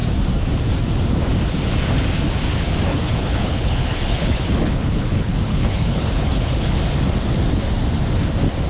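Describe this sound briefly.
Steady low rumble and hiss of a moving car's road and wind noise, with wind buffeting the microphone.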